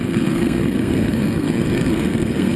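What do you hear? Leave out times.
Finwing Penguin RC plane's electric motor and propeller running steadily in flight, with air rushing over the onboard microphone.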